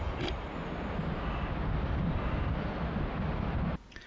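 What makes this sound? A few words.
wind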